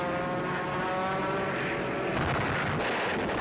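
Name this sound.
aircraft engine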